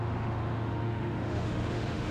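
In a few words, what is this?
motorboat engine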